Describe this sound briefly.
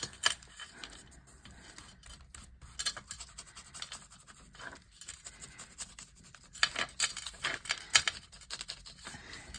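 Paper rustling and scratching as it is handled and rubbed, with brown ink being worked into its edges with a blending tool: irregular short scrapes and ticks.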